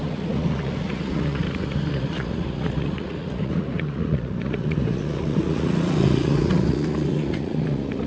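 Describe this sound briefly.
Honda automatic scooter running as it is ridden along a road.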